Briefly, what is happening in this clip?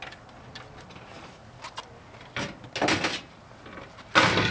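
Hands working inside a Suburban RV furnace compartment: small clicks and ticks of wire connectors and parts being handled.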